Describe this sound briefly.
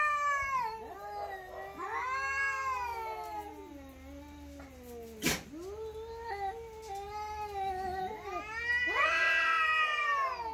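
Two cats caterwauling at each other in a standoff: long, drawn-out yowls that waver up and down in pitch, sometimes overlapping, coming in waves with a short lull.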